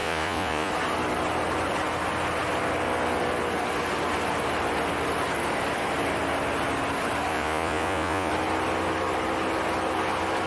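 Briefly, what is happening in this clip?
Paramotor engine and propeller running steadily in flight, its pitch wavering slightly up and down.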